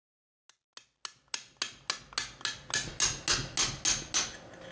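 Hand hammer striking a chisel into a limestone block in steady, evenly spaced taps, about three or four a second. They start faint about half a second in and grow louder.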